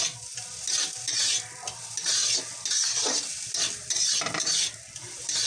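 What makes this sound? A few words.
spatula stirring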